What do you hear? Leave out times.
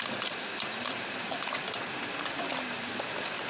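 Handling sounds of Dore Westbury milling machine parts on a timber stand.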